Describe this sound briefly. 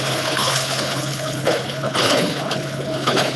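Hitachi hydraulic excavator's diesel engine running steadily with a constant hydraulic whine while it works a felled log. Several sharp knocks and cracks come through.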